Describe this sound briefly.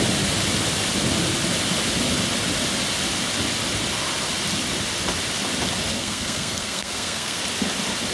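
Steady rain hissing throughout a thunderstorm.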